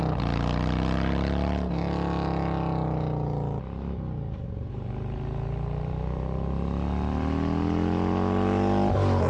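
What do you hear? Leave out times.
Harley-Davidson Road Glide Special's Milwaukee-Eight 114 V-twin breathing through Tab Performance Zombie straight-through slip-on mufflers.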